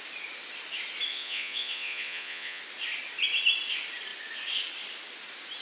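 Birds calling from coconut palms, a run of short chattering calls that is loudest about halfway through, over a steady rush of wind in the palm fronds.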